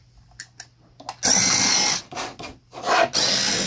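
A 3D-printed can vending machine's dispensing mechanism working: a few light clicks, then a motor-like mechanical running twice, with a sharp loud knock between the two runs.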